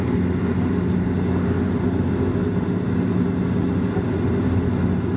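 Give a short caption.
Cabin noise of a Bombardier Dash 8-Q400 turboprop in flight: the steady drone of its engines and propellers.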